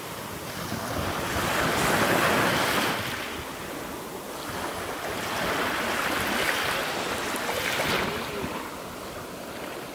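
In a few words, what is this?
ocean waves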